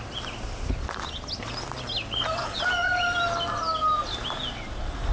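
A rooster crowing once, a long held call of about a second and a half starting about two and a half seconds in, over small songbirds chirping and twittering. A sharp click a little over half a second in.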